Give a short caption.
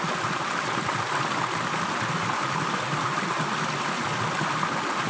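Rocky stream flowing steadily over a small cascade between boulders and splashing into a pool, with an even, unbroken rush of water.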